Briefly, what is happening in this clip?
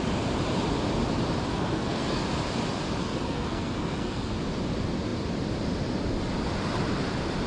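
Steady rush of ocean surf breaking on a beach, with wind buffeting the microphone.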